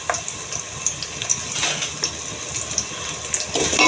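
Chopped onions sizzling in hot oil in a steel pot, a steady hiss with small scattered crackles. Near the end a spoon starts stirring them, scraping and clinking against the metal pot, and the sound gets louder.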